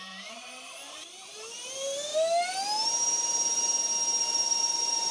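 Twin 7000kv brushless electric ducted fans on a 3S lipo spooling up with a rising whine over about three seconds, then holding a steady high-pitched whine.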